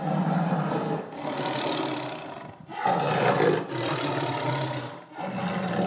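Tiger growling and roaring in a run of about five calls, each a second or so long, with short breaks between them.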